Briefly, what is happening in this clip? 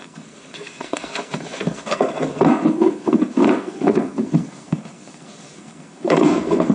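Irregular clinks, knocks and rattles of tools and small metal parts being handled, in scattered clusters of sharp clicks with a few louder knocks.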